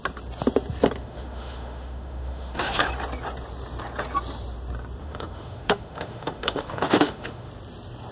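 Scattered light clicks and rattles, bunched into a few short clusters, over a faint low hum that stops about five and a half seconds in.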